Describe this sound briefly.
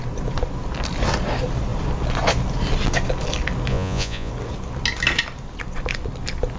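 Close-miked eating of a soft cream box cake: wet chewing and lip-smacking clicks, with a plastic spoon scraping the plastic box.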